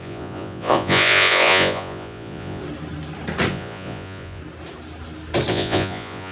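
Cordless drill-driver runs once, briefly, about a second in, driving a screw into the office chair's frame. A knock follows about halfway, and several knocks and clunks near the end as the chair is handled.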